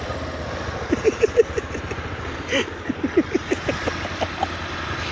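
Motorcycle engine running steadily as the bike rides along a dirt track. Two runs of short, sharp blips cut through it, about a second in and again from about three to four and a half seconds in.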